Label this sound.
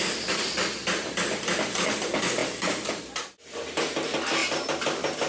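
hammer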